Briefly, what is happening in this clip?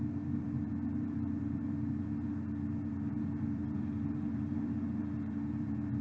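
A steady low hum with a constant noisy drone underneath, unchanging throughout.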